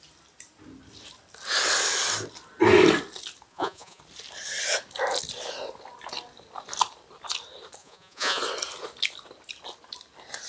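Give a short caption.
Close-miked chewing and biting as two people eat rice and vegetable curry by hand from steel plates, with irregular soft clicks and mouth sounds.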